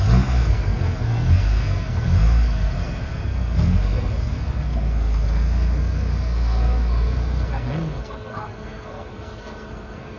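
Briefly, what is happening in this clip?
Volkswagen Golf Mk3's engine running with a deep rumble as the car is driven slowly into a parking spot, the revs rising and falling a few times.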